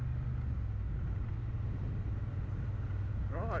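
Motorcycle engine running at a steady road speed: a low, even drone that becomes less regular for a couple of seconds in the middle.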